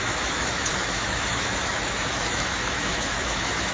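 Heavy rain falling steadily on wet pavement.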